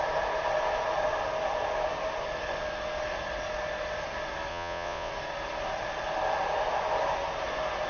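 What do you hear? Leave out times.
Steady outdoor ambience from a riverside wildlife camera.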